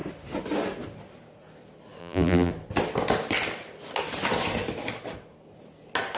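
Kitchen handling sounds on a wooden counter: a plastic milk jug set down with a solid thump about two seconds in, then the paper flour bag rustling as a hand reaches in for flour.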